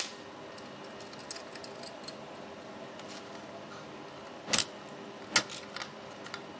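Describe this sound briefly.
LEGO Technic plastic parts clicking and rattling as they are fitted together by hand: scattered single sharp clicks, a few of them louder, over faint room tone.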